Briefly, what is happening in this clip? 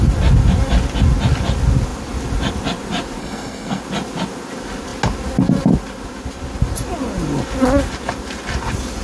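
Honeybees buzzing around an open hive, with scattered light clicks and a few sharp knocks.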